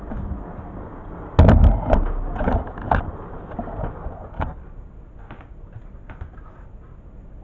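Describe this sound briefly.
Handling knocks and clatter.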